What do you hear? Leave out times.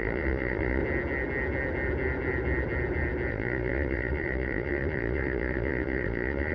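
Steady wind and road noise on a bicycle-mounted camera riding along a paved road, with a high, even whirr throughout.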